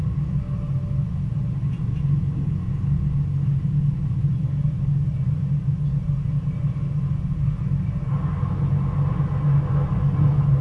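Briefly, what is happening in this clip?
Stadler GTW diesel-electric multiple unit running along the line: a steady low drone of the engine and wheels on the rails.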